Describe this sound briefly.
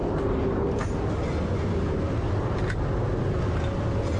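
Steady drone of the AC-130J's four turboprop engines heard inside the cargo hold, with a few sharp knocks.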